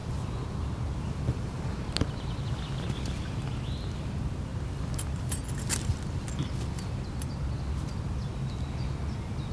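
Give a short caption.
Outdoor background noise.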